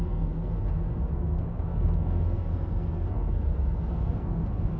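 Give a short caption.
Steady low drone of a car driving along a road, heard from inside the cabin.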